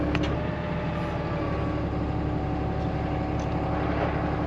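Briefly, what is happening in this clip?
Truck engine running steadily to drive a truck-mounted crane, with hydraulic whines that rise and fall in pitch as the crane works.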